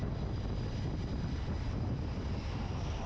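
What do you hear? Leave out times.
F/A-18 Super Hornet jet engines on an aircraft carrier's flight deck: a deep jet rumble with a high whine that glides down, in several clips joined by abrupt cuts.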